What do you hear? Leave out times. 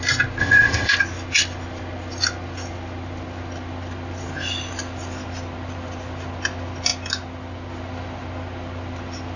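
Scattered clicks and taps of plastic model parts and hobby tools handled on a cutting mat, over a faint steady hum.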